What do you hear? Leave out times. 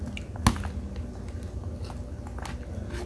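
Fingernails picking and scratching at the card backing of a plastic toy blister pack that won't tear open.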